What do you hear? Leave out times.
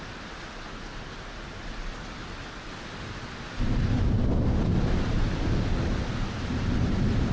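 Steady rain with thunder.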